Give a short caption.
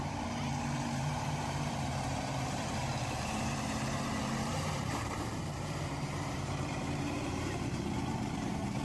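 Monster truck engine revving hard, its pitch rising and falling repeatedly as the throttle is worked through freestyle moves.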